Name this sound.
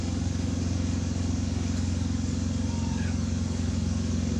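motor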